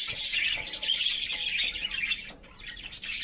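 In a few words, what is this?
budgerigar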